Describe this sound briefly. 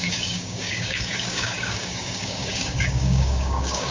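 Garden hose spraying a stream of water onto plants and soil, a steady hiss.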